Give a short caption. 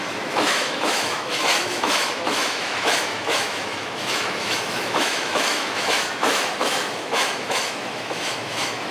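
Container flat wagons of a departing freight train rolling past, their wheels clacking over the rail joints in a steady, unbroken run of clicks as the train picks up speed.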